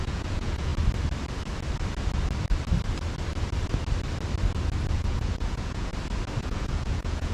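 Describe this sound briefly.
Strong wind blowing across the microphone.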